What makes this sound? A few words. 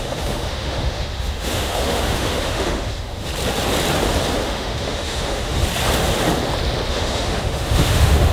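waves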